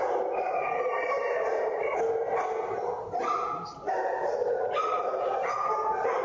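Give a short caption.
Many dogs in shelter kennels barking at once, a loud continuous din of overlapping barks with no let-up.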